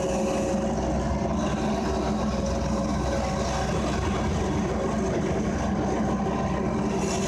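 Engine of a snow-plowing front loader running steadily and loud, heard from the cab, with a steady hum of several tones over a low rumble.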